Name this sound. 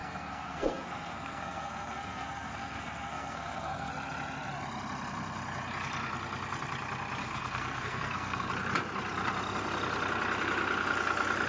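tractor engine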